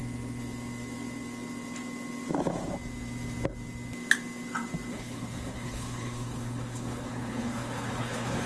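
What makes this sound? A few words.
furnace blower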